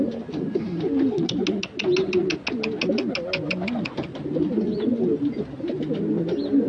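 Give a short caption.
Domestic pigeons cooing close by, one low, rolling coo after another.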